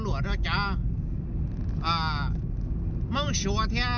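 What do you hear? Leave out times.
A man talking inside a moving car's cabin, over a steady low rumble of road and engine noise.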